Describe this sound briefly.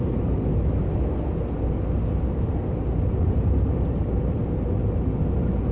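Steady low engine and tyre rumble heard from inside a vehicle cruising at highway speed, with a faint steady whine above it.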